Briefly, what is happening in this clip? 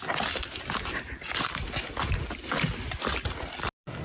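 Footsteps crunching and crackling on dry leaf litter and stones, uneven and repeated.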